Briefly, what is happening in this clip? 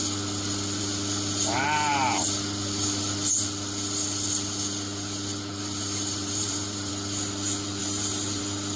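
Myford lathe running steadily with a motor hum while it turns a brass bar. Thin high-pitched whistles waver above the hum for most of the time.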